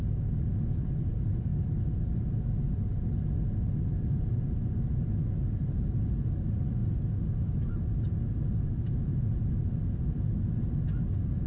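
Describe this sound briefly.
Inside the cabin of a Boeing 777-300ER climbing after takeoff: the GE90-115B engines and the airflow make a loud, steady rumble, with a faint steady hum above it.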